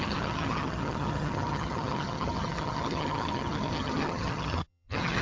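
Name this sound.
wind and water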